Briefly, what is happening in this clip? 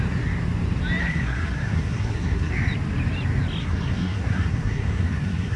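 Birds calling outdoors: many short, scattered chirps and calls over a steady low rumble.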